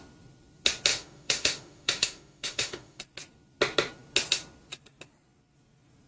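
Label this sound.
clicks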